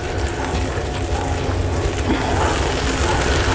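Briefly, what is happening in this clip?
Butter and hot sauce sizzling and crackling in a pan on a hot grill, growing louder, over a steady low hum.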